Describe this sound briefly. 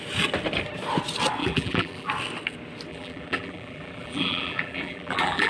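Cardboard box and packing material being handled: scattered rustles, scrapes and sharp knocks of cardboard and plastic as parts are moved about inside the box.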